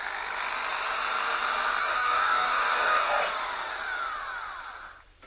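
Corded electric drill boring a hole through the side of an empty tin can, the motor running steadily under load. Near the end the motor winds down with a falling whine and stops as the drill is lifted off.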